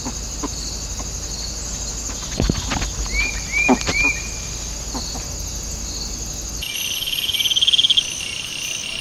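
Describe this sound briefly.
Night woodland ambience from a trail camera: insects chirping in steady, evenly repeating high pulses and trills.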